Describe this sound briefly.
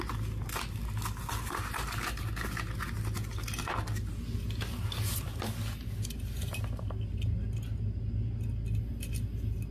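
Plastic blister pack and cardboard backing card of a diecast toy car being pulled and torn open by hand.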